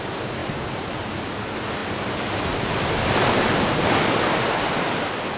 Soundscapes > Nature
Surf recorded from above and pretty near, in the old dock from Mollendo - Peru // Olas reventando, grabadas desde muy cerca, en la plataforma del antiguo muelle de Mollendo, en Peru
El muelle de Mollendo tiene una plataforma desde la cuál la gente suele hacer clavados, las olas pasan por debajo y pude grabarlas desde muy cerca Mollendo's dock has a platform that people use to practice diving. In winter, surf pass down the platform and I could record it from pretty near Recorded with the Zoom H6 with its MidSide microphone.
beach, close, dock, field-record, mid-side, ocean, sea, seagulls, surf, water, waves, winter